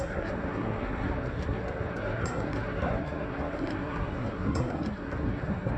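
Steady rushing wind and road noise from a moving bike, with a faint click about every two seconds.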